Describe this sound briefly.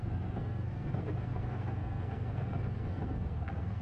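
Ski-Doo Expedition SE snowmobile running steadily along a trail, heard from the rider's seat.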